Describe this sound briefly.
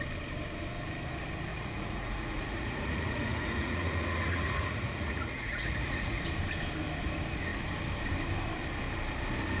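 Go-kart running at speed, heard from on board, its pitch climbing again and again as it accelerates out of corners.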